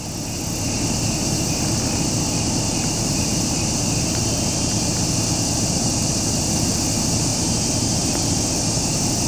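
Outdoor ambience: a steady high-pitched insect chorus, like crickets, over a low rumble of wind on the microphone. It starts and cuts off suddenly.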